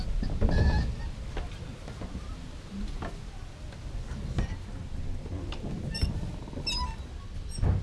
dry landscape garden, Daisen-in, Kyoto - walking the wooden floor
Kyoto, Kyoto Prefecture, Japan, 3 November 2014